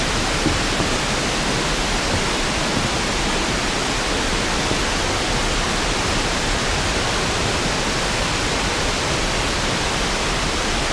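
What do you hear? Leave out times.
Steady rushing of a mountain creek's cascades and waterfall, an even hiss of water that neither rises nor falls. A few faint knocks sound over it.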